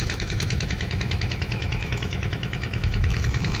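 Small boat engine running steadily with a rapid, even knocking beat.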